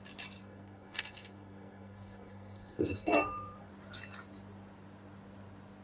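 Heavily rusted iron axe head handled in gloved hands: about half a dozen short scrapes and light clinks over five seconds as it is turned over against a stone worktop.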